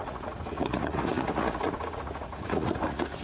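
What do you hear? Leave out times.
Lawn tractor being pushed by hand with its engine off: the wheels rolling over rough ground and the body rattling, with many clicks and knocks.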